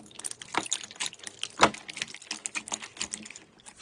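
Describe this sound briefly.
Wet gold slime being stirred and squeezed by hand in a glass bowl.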